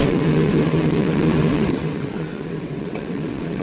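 Steady rushing hum of a workshop heater, dropping slightly after about two seconds, with a few sharp clicks: one just after the start, one near two seconds and one shortly after.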